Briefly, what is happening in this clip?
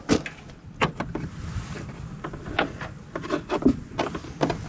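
Clicks and knocks of power cables being unplugged and plugged in at a portable power station, switching it from solar to the vehicle's power.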